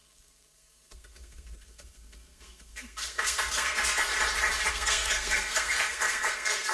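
Audience applause. It starts lightly about a second in and swells to full, dense clapping about three and a half seconds in.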